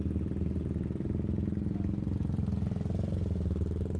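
CCM Spitfire single-cylinder motorcycle engine running with a loud exhaust at a steady idle, then revving up about three seconds in as the bike pulls away past.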